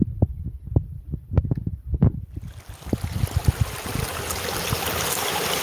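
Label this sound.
stream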